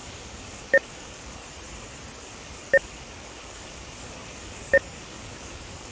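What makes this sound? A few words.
test beep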